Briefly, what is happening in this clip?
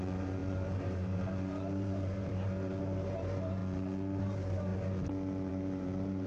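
Speedboat engine running steadily at speed, its pitch shifting up and down in steps now and then.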